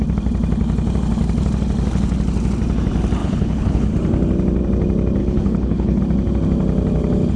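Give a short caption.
Can-Am Outlander ATV engine running on a muddy trail, its pitch rising and falling with the throttle.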